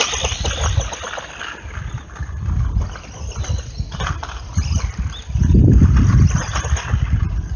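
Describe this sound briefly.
Electric RC buggy running laps on a dirt track, its motor and gears whirring faintly as it moves nearer and farther.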